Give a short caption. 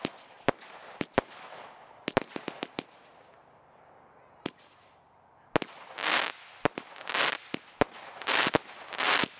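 Lesli Boa Constrictor firework cake firing: after a short lull, a long rapid string of sharp bangs as shells burst overhead, with crackle between them.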